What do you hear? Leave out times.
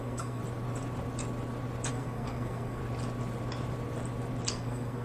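Hands feeling through shellfish and sauce in a glass dish of seafood boil, giving faint, scattered small clicks and squishes, over a steady low electrical hum.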